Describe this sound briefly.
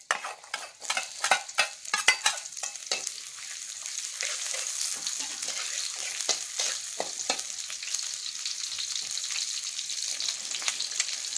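Sliced onion and shallots frying in hot oil in an aluminium wok.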